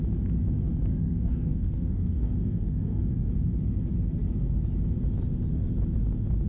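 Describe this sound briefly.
Inside the cabin.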